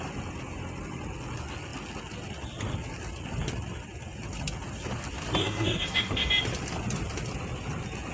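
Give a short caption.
Inside a vehicle driving through heavy rain: a steady rush of engine, tyres on the wet road and rain on the windshield.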